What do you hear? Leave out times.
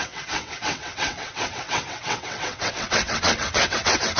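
Onion being grated on a stainless steel box grater.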